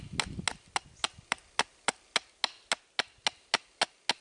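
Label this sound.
knife chopping wood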